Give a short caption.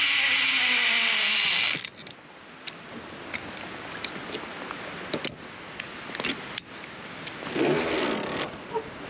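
Zipline trolley pulley rolling along a steel cable.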